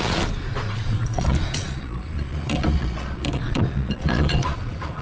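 A hose spray nozzle hisses briefly and stops. Then a large knife cuts a barracuda into steaks on a plastic cutting board, making a series of irregular sharp knocks as the blade chops through and hits the board.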